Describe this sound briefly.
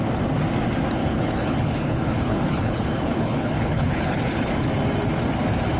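Steady low rumble of vehicle traffic noise, with a few faint clicks.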